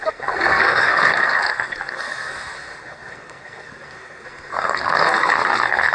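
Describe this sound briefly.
Scuba diver breathing through a regulator underwater: a short high hiss on each inhale.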